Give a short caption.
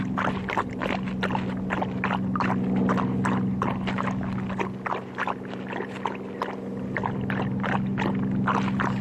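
A husky puppy lapping water from a collapsible silicone bowl.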